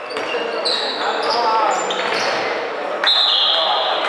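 Echoing sports-hall sound of an indoor handball game: shoes squeaking sharply on the wooden floor, the ball bouncing, and shouting from players and spectators. A louder high squeak or whistle-like tone comes in near the end.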